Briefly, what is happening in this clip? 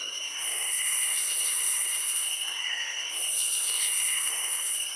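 Insect chorus.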